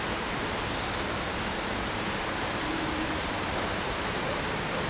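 Steady, even hiss of background noise with no distinct event standing out.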